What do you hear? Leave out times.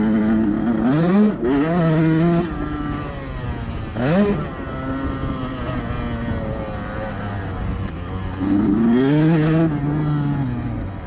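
KTM 150 SX two-stroke dirt bike engine being ridden hard.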